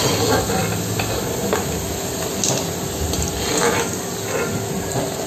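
Urad dal pakoras frying in hot oil in a kadai: a soft, steady sizzle with scattered crackles and ticks, the sharpest about two and a half seconds in.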